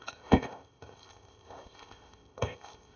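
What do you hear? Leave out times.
Hand kneading and pressing seitan sausage dough in a ceramic bowl, working in whole wheat flour to break up the gluten fibres.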